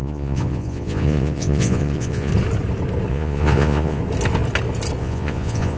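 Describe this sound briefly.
Car cabin noise while driving on an uneven road: low rumble of the tyres and engine with frequent jingling and rattling of loose items inside the car.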